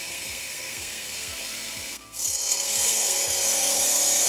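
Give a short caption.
Raimondi Pikus 130 wet tile saw running.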